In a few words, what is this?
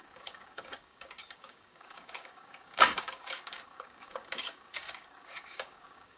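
sewing machine parts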